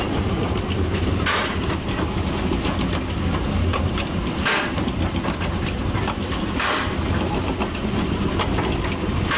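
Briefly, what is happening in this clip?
Kc4 steam locomotive hauling a 750 mm narrow-gauge train, heard from on board while it runs: a steady low rumble and hiss.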